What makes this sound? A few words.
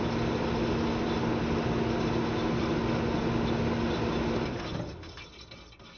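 drone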